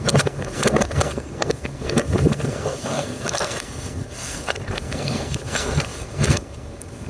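Plastic Lego Technic pieces being handled and pressed together: irregular small clicks and rattles, the sharpest right at the start and a quick cluster about half a second in.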